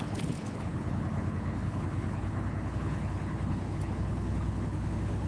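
Airport apron shuttle bus driving, heard from inside its cabin: a steady low engine rumble, with a few light clicks in the first second.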